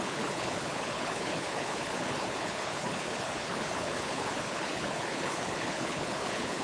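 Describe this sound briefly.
Rushing water, steady: first a small forest stream.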